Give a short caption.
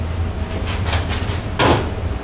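Light knocks and handling noise of a cut metal chassis tube being set against a car's front end.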